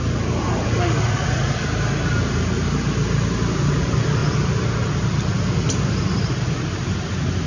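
A steady low rumble of outdoor background noise, with faint, indistinct voices in it and a single sharp click about six seconds in.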